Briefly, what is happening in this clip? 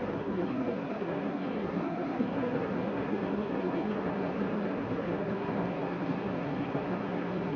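A long freight train rolling by at a distance.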